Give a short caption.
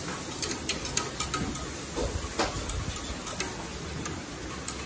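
Wire whisk stirring a sauce in a stainless steel pot, its wires clicking irregularly against the pot sides.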